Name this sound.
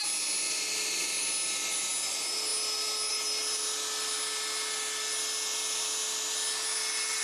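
rotary tool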